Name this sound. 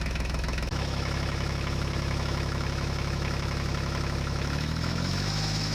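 tractor engine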